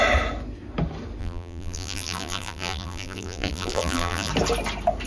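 Water poured from a plastic jug into a gas boiler's heat exchanger, trickling and splashing down inside it to wash out the debris loosened by wire-brushing. The splashing picks up about one and a half seconds in.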